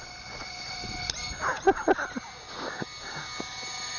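Tiny fidget-spinner quadcopter's motors whining steadily in flight, a high-pitched buzz, with a sharp click and then two short knocks about two seconds in.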